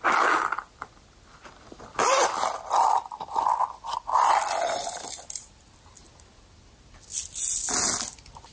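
The zipper of a small silicone coin purse being pulled open in several short scratchy strokes, then plastic pearl beads poured onto slime with a brief rattle about seven and a half seconds in.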